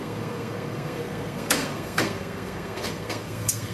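About five short, sharp knocks and clicks in the second half, from a man climbing through a doorway and up a wooden ladder into a pipe organ's swell chamber, over a low steady hum.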